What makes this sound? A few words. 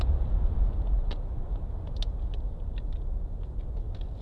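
bald eagle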